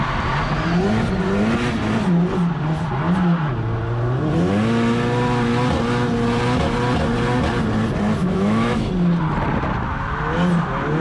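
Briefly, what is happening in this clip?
Turbocharged SR20DET 2.0-litre four-cylinder engine heard from inside the cabin.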